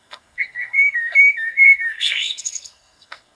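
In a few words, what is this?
bird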